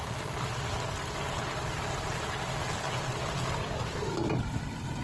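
Butternut squash and bok choy simmering in a little broth in a wok, with a steady bubbling. About four and a half seconds in, a glass lid is set down on the wok with a brief clatter.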